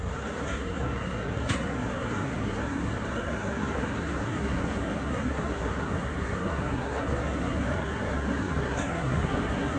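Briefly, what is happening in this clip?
Tín Phát TP930 wheel loader's diesel engine running steadily.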